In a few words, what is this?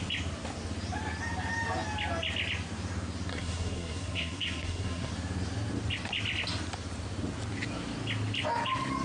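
bird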